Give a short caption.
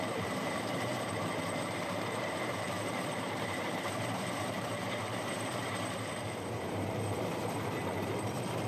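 Rail-mounted golf cart running along a railway track: a steady rumble of its wheels on the rails with a constant high whine over it.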